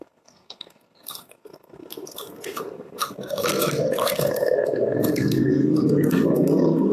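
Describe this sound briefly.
Small birds pecking and cracking seed at a bird feeder: scattered sharp clicks and crunches.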